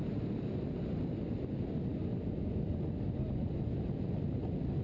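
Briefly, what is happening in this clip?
Steady, loud rush of wind buffeting an onboard camera's microphone, mixed with the running noise of a high-speed roller coaster train as it races along the track.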